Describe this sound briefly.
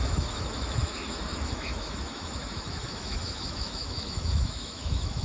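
Insects chirping in a steady, pulsing high trill.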